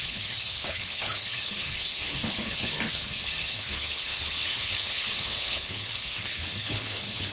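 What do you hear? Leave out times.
Beef strips sizzling as they fry in hot olive oil in a Dutch oven.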